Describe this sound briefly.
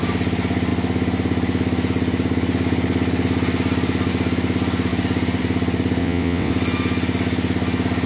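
Large log band sawmill running steadily, its drive giving a constant low drone while the blade saws timber.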